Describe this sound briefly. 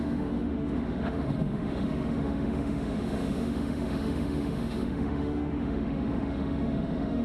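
Ponsse Buffalo forestry machine's diesel engine running steadily under load.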